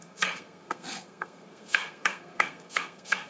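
Kitchen knife slicing shallots thinly on a wooden cutting board: an uneven series of sharp knife taps against the board, about two to three a second.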